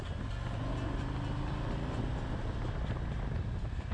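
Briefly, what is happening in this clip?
Harley-Davidson Tri Glide Ultra trike's V-twin engine running steadily at road speed, heavy in the low end, mixed with wind and road noise.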